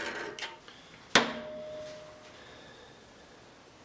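Two hammer blows on a centre punch set on a block of 1060 carbon steel, punching the marked hole positions for drilling. The blows land about three seconds apart, and each leaves a ringing tone that fades over a second or so. A short scratching of a steel scribe on the block comes at the start.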